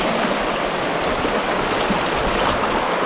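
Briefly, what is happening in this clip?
Small stream rushing over a rocky riffle: a steady wash of flowing water.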